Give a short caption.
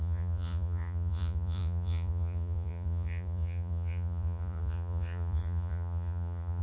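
Hand scrubbing with a brush.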